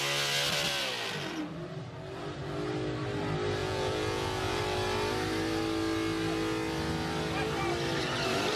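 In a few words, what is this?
car engine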